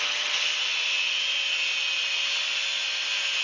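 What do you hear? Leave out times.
Steady rain hissing on a wooded creek bed.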